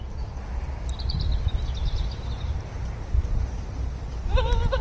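Horse trotting on a soft arena surface, its hoofbeats muffled under a low steady outdoor rumble, with a few faint high bird chirps and a brief wavering call near the end.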